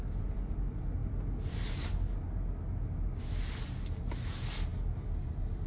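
Steady low rumble inside a car's cabin, with a few short hissy rustles about one and a half and three and a half seconds in.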